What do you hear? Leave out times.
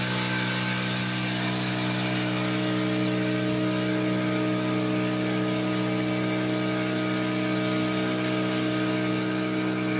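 Engine of a small tambang river ferry boat running at a steady speed, heard from aboard, an even drone that holds the same pitch and loudness throughout.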